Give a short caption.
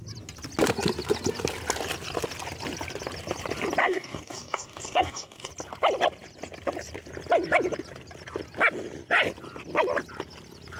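Puppies barking and yipping.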